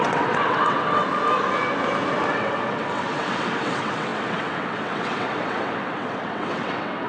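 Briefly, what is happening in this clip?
Ice hockey play in an indoor rink: scattered sharp knocks and thuds of sticks, puck and boards.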